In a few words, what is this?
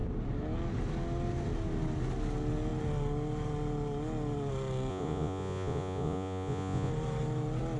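buggy engine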